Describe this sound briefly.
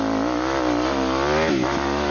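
Dirt bike engine under way, its pitch rising and falling over and over as the throttle is worked and gears change.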